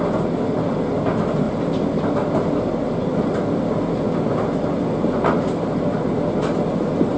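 Steady low rumbling background noise, with a few faint light clicks scattered through it.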